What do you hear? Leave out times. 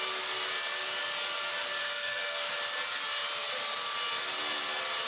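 E-flite Blade SR radio-controlled helicopter hovering: its electric motors and spinning rotor blades give a steady high whine.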